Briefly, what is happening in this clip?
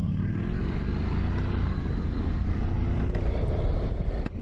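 Honda NC750X parallel-twin engine running at low speed through a turn.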